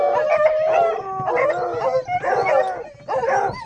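A pack of hunting hounds baying in chorus on the chase: several dogs giving long, overlapping, wavering howls, with a short break about three seconds in.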